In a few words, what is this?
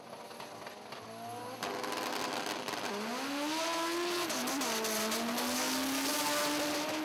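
race car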